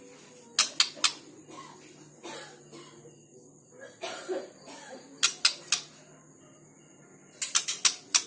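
A caged white-rumped shama (murai batu) moving about its cage, making sharp clicks and taps. They come in three short clusters: three clicks about half a second in, three more around the middle, and a quicker run of about five near the end.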